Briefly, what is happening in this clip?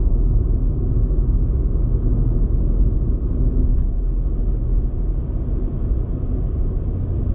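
Car driving at expressway speed, heard from inside the car: a steady rumble of tyres and engine.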